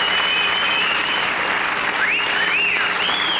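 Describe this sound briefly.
Studio audience applauding.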